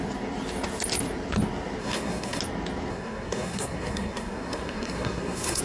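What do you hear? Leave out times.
Stiff Bowman Chrome trading cards being handled and stacked: scattered light clicks and taps as the cards slide and knock against each other, with a few sharper taps spread irregularly through the stretch.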